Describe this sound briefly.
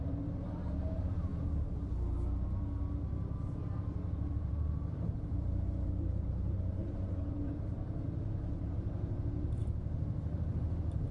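Ikarus-bodied DAF single-decker bus heard from inside the passenger saloon while under way. The engine and drivetrain run steadily.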